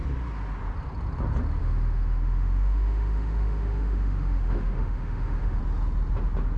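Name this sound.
car engine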